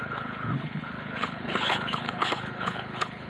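Airsoft electric rifle firing single shots in quick succession: sharp clicks about three or four a second, starting about one and a half seconds in.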